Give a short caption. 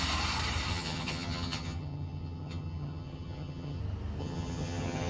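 XCMG XE265CT excavator's diesel engine running steadily under load, its tone stepping up and down as the hydraulics work. There are a couple of short rushing noises and a few sharp clanks.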